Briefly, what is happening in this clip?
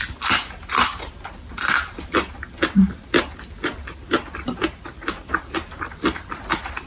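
Close-up eating sounds: crisp bites and crunching chews at a steady pace.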